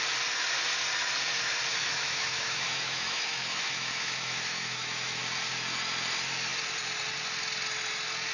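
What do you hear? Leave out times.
ProEkco EP6411 700 W electric rotary polisher, fitted with a sanding disc, running at high speed while sanding a wooden board.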